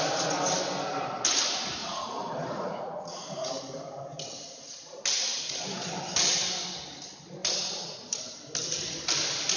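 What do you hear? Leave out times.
Steel cut-and-thrust swords clashing during sparring.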